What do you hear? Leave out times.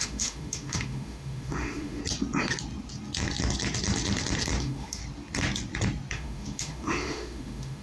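Small metal clicks and scrapes of a ball pick being worked in the keyway of an old 30 mm Bell padlock.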